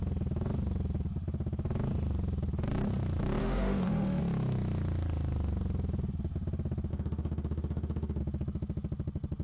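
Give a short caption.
Yamaha NMAX 155 scooter's single-cylinder four-stroke engine running loud through a Pro Speed aftermarket exhaust with its dB killer removed.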